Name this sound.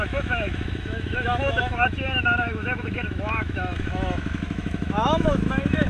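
dirt bike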